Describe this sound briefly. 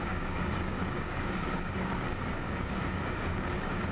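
Light aircraft's engine and propeller running steadily in flight, with a constant hum under loud wind rush over the camera mounted on the outside of the plane.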